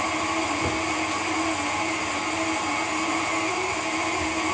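Electric stand mixer running a meat-grinder attachment at a steady speed, grinding slices of raw top sirloin through the fine plate.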